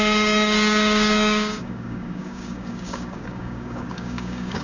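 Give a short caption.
Battery-powered mouse sander running at a steady pitch on a wooden axe handle, with a hiss of abrasive over the buzz of the motor.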